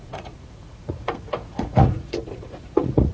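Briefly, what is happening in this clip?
Scattered light clicks and knocks of expansion cards being worked loose and pulled out of their slots inside a PC's metal case.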